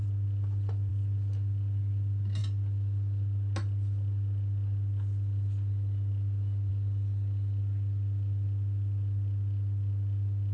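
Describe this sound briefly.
A loud, steady low hum that never changes.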